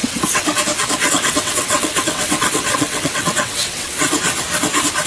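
Watercolour pencil scratching on paper in rapid, short colouring strokes, faint, with a brief pause about three and a half seconds in.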